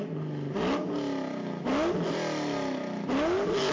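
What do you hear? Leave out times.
C5 Corvette's LS V8 running through a hand-built valved exhaust with Valvetronic mufflers, idling between two bursts of revving.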